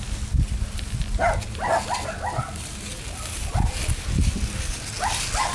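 A puppy whimpering in short, high yips, a cluster of several about one and a half seconds in and another near the end. A few dull low thumps sound in between.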